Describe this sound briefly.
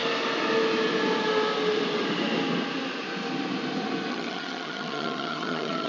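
Busan Metro Line 2 subway train heard from inside the car. The wheels rumble on the rails under a whine from the electric traction motors, and the whine falls steadily in pitch as the train brakes into a station.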